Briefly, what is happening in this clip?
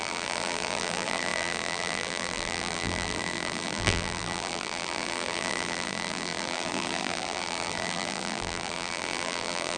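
Shark upright vacuum cleaner running on carpet, a steady motor whine whose pitch wavers slightly as it is pushed back and forth.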